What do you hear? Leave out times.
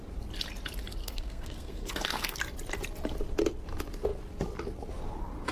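Thick milk tea sloshing and dripping in a glass bowl as a wooden spoon stirs it, with irregular wet crackles.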